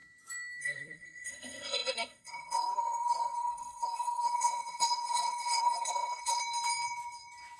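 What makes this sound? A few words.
goat bell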